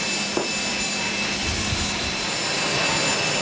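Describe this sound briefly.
Steady whine and rush of a jet turbine running on the ground on the prototype Boeing 737.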